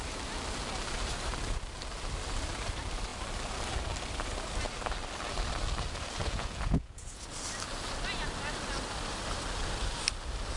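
Strong wind buffeting the microphone, a steady low rumble that briefly drops out about two-thirds of the way through.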